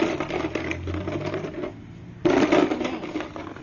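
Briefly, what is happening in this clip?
Hard plastic toy puzzle pieces rattling and clattering as a hand rummages through them.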